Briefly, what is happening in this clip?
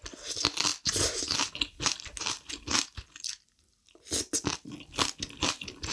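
Close-miked eating of saucy instant black bean noodles.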